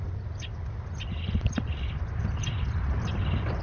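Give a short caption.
Razor utility knife slowly slicing through a plastic fender liner: faint short clicks and scrapes.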